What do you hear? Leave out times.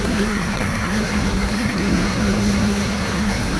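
Multiplex FunCub's electric motor and propeller, recorded close up by the plane's onboard camera: a steady buzzing drone under heavy wind rush on the microphone.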